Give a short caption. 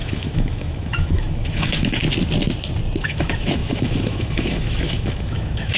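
Wild turkeys fighting, a gobbler attacking a jake: loud bursts of beating wings in several bouts.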